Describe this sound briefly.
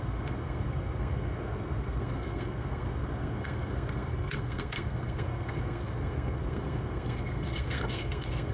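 Handling of a plastic CD jewel case.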